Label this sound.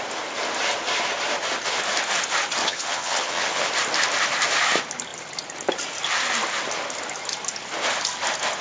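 garden hose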